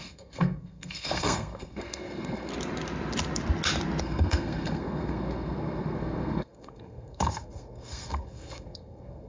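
Scattered clicks and rustles of food containers and packaging being handled, over a steady hum that stops abruptly about six and a half seconds in.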